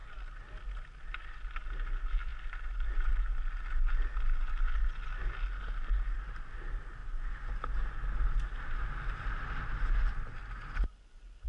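Mountain bike ridden fast down a gravel trail, heard through a helmet-mounted camera: wind buffeting the microphone over the crunch and rattle of the tyres and bike on gravel, with scattered knocks. It cuts off abruptly near the end.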